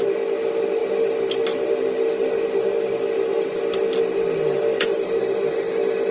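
Light clinks of metal tongs and cookware against a ceramic plate as food is plated, the sharpest about four and a half seconds in, over a steady low hum.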